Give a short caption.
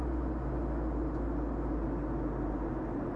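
Steady cabin noise inside a Boeing 737-800 in flight: the drone of its CFM56 turbofan engines mixed with the rush of air past the fuselage.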